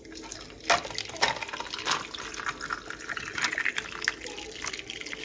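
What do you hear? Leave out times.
Coffee poured from a glass French press over ice cubes into two paper cups, one cup after the other, with liquid splashing and trickling.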